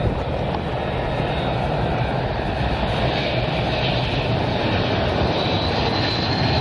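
Boeing C-17's four turbofan jet engines rushing steadily as the transport lands on a snow runway, with a thin high whine from the engines coming in near the end.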